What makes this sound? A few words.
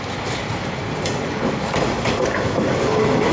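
train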